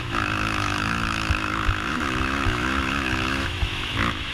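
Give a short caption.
Honda TRX450ER quad's single-cylinder four-stroke engine revving up and falling back over and over while being ridden, with scattered sharp knocks and clatter.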